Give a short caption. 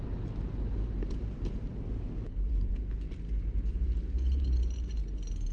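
Wind rumbling on the microphone of a camera carried along on a moving bike, over the rolling hiss of bicycle tyres on pavement.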